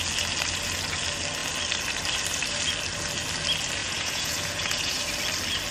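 Fish frying on the cooktop of a homemade gas-bottle wood burner: a steady sizzle with fine crackles and small pops throughout.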